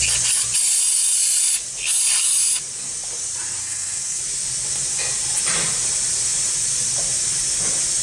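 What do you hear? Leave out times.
Pressurised spray hissing in blasts over a steady background hiss.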